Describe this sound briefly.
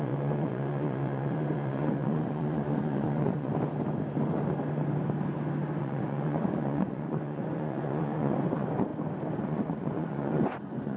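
Motorcycle engine running at a steady cruising speed, with wind buffeting the microphone on the moving bike.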